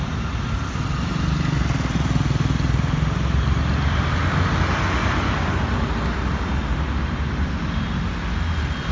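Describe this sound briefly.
Road traffic on a multi-lane road: motorcycles, scooters and cars passing with a continuous low engine and tyre rumble.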